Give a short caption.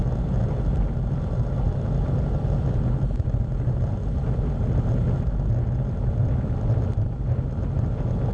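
Steady low rumble of wind buffeting the microphone of a bicycle-mounted camera on a fast descent, mixed with road-bike tyre noise on asphalt.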